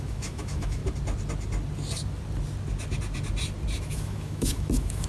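Wooden pencil scratching faintly on drawing paper in short strokes, with two light knocks about four and a half seconds in.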